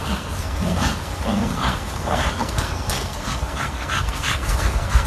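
A pocket American Bully dog moving through dry fallen leaves: its paws rustle and scuff in quick irregular ticks, with panting and a few short low grunts about a second in and again shortly after.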